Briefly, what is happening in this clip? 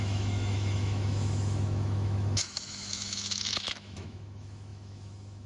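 Arc stud welder firing a headed shear stud onto a steel plate: a steady low electrical hum.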